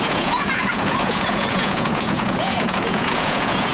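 People's voices, not clear enough to make out words, over a loud, steady background noise.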